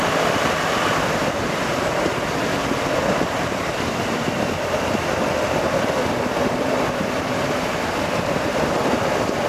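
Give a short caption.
BMW R1200GS Adventure's boxer-twin engine running under heavy wind noise.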